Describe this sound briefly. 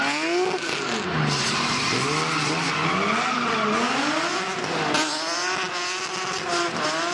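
BMW 3 Series drift car's engine revving up and down over and over as it slides through the corners, with its rear tyres squealing in the skid.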